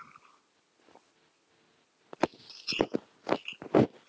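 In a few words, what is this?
clicks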